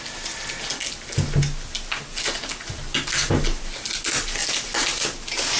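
Plastic shrink wrap being torn and peeled off a Blu-ray box set, crinkling in faint, irregular crackles and clicks, with a sharper crackle at the end.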